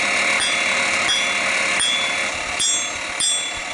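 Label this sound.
hammer and anvil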